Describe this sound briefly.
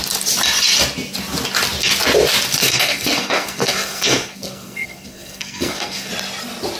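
A knife cutting through the crisp, flaky crust of a layered baked pastry in a round metal tray: crackling and scraping, with the blade clinking against the tray.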